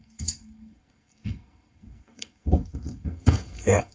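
Scattered clicks and scrapes with plastic crinkling: a case-opener tool working at a screw-down watch case back through a protective plastic sheet, without getting it to turn. The handling noise grows louder and busier in the last second or so.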